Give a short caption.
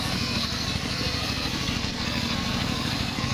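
Engine-driven, belt-driven circular sawmill ripping a long waru (sea hibiscus) timber: the big blade cuts steadily under load over the engine running beneath it, without a break.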